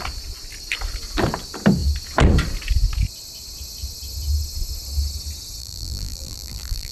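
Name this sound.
insects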